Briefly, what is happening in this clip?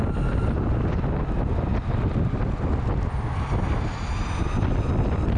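Electric skateboard ridden fast on the road: wind rushing over the microphone with a steady low rumble, and a faint high motor whine that drifts in pitch.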